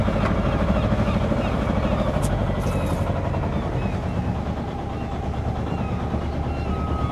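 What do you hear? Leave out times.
Sailing yacht's auxiliary engine running steadily under way, a low pulsing rumble, with gulls calling now and then over it.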